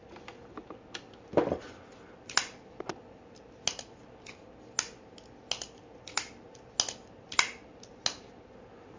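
Benchmade 710 axis-lock folding knife, freshly reassembled, being flicked open and shut over and over: a run of sharp clicks about one every two-thirds of a second as the blade snaps into lock and closes again. A duller knock comes a little earlier.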